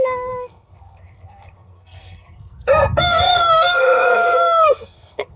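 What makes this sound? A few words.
rooster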